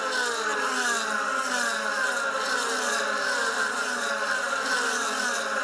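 DTM race cars with 4-litre V8 engines running past one after another, each engine note falling in pitch as it goes by, the overlapping notes blending into one continuous sound.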